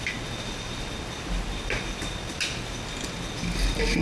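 Light clicks of metal parts and tools against the engine block during teardown, three in all, then a louder, duller knock near the end.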